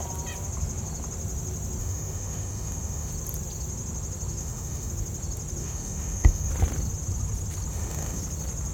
Noyack, NY, USA - Feed the Birds
The birds are friendly, so I recorded them arriving and feeding out of my hands.